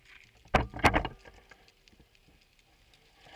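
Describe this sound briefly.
Camera handling noise: irregular knocks, clicks and scuffs.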